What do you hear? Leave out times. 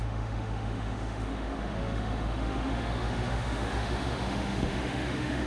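Croatian Railways diesel multiple unit pulling out of the station.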